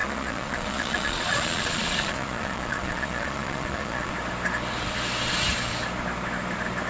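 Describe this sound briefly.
A steady mechanical hum with background hiss.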